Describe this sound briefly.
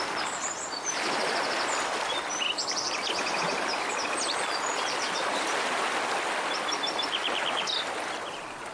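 Ocean waves washing ashore.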